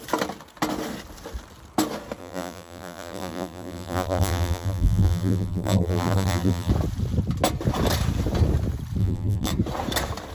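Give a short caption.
A spade digging into a bed of charcoal in a metal fire pit: lumps of charcoal crunching and clinking, with sharp knocks of the blade against the coals and the pit.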